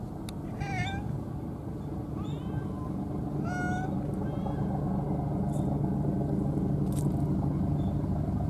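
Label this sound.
cat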